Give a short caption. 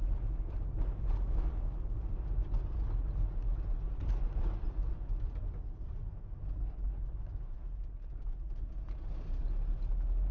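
Fiat Fiorino van heard from inside the cab while driving slowly on a rough street: a steady low rumble of engine and road noise, with a few brief knocks.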